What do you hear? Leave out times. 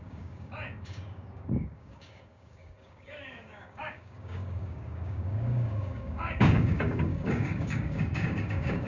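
A Gelbvieh bull loading into a steel stock trailer: a few scattered knocks first.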